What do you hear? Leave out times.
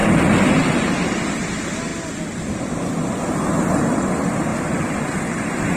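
Sea surf washing onto a beach.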